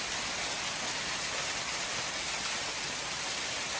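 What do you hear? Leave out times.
Hail mixed with heavy rain falling, a dense, steady hiss with a few sharper single hits.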